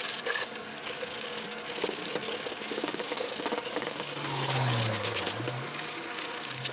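Hand sanding of a cured epoxy resin coat on a 3D-printed PLA part with a sheet of sandpaper: faint, uneven scratchy rubbing strokes.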